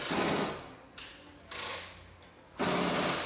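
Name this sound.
impact wrench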